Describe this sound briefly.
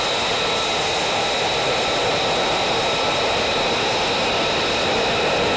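F-35A Lightning II's single Pratt & Whitney F135 turbofan running at low taxi power.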